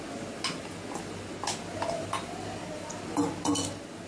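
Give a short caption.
Steel bowl and utensils clinking against an iron tawa while egg batter is poured and spread: a few light clinks.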